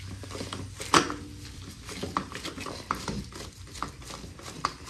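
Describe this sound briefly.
Scattered small metal clicks and clinks of a tool and carburetor parts being handled while the main jet is taken out of a snowblower carburetor.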